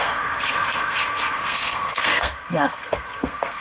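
Paper and card being handled by hand: faint rustling, with a sharp tap or click a little past halfway, followed by a brief murmured voice.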